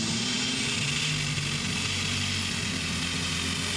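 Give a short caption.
Alcohol-burning Allis-Chalmers D21 super stock pulling tractor engine running at full power under load on a pull.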